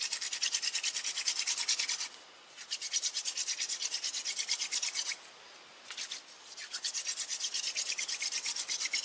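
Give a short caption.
Hand-drill friction fire-making: a thin wooden spindle spun back and forth between the palms, its tip grinding in a socket in a dry wooden hearth piece.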